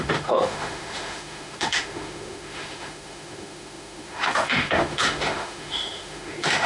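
White plastic clothes hanger clattering and knocking as it is handled and picked up off a chair: a few short clicks and knocks, the busiest cluster about two thirds of the way through.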